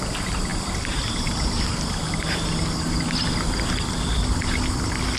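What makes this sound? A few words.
wind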